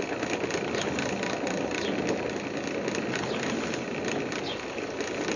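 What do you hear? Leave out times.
Drill press running a steel dough hook through bread dough in a rotating propane-tank bowl. A steady motor hum with a continuous, irregular clicking rattle.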